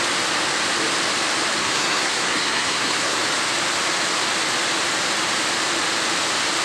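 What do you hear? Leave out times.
Heavy rain falling steadily, a dense, even hiss with no breaks.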